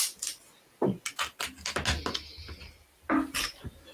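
Small plastic LEGO pieces clicking and clattering as they are handled and pressed together: an irregular run of sharp clicks.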